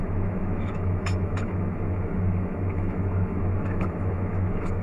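A steady low hum, with a few faint clicks of metal chopsticks against a ceramic noodle bowl as noodles are lifted and eaten.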